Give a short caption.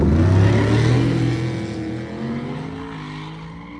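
Small-tire drag race car engines running at full throttle.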